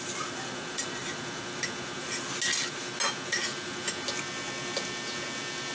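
Spoon and fork clinking against dishes while eating: a few light clicks spread out, with a cluster of louder clinks about halfway through.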